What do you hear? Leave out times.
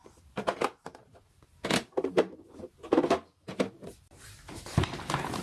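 Rigid clear plastic storage containers clacking and knocking against each other as they are handled.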